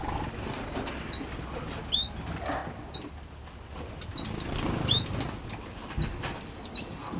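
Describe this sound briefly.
Small aviary finches, Gouldian finches among them, chirping with many short high calls, with wings fluttering as birds fly between perches.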